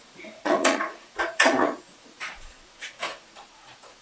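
A series of short knocks and clatters, like household objects being handled or set down.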